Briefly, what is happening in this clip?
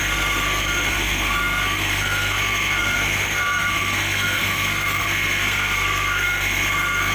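Reversing alarm beeping steadily, alternating between two pitches, over the steady running of pneumatic-tyred road rollers' diesel engines as they compact fresh asphalt.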